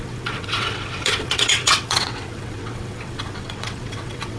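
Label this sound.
cat feeder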